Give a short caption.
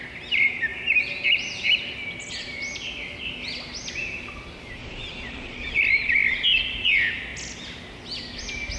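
Many birds chirping and singing in quick overlapping calls and trills.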